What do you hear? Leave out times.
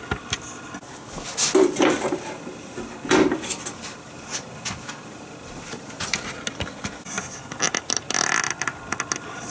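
Handling of an electric contact grill: scattered clicks and knocks of its lid and metal hinge arms.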